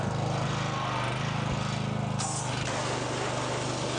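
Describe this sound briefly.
Pressure washer running steadily, with a low motor hum under the loud hiss of its water jet washing down a dirt bike.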